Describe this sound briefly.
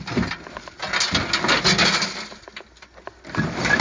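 Someone rummaging through a pile of old junk by hand: irregular rustling, scraping and clattering of objects being moved.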